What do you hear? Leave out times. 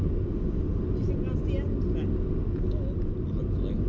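Steady low rumble of tyres and engine inside a moving car's cabin at cruising speed.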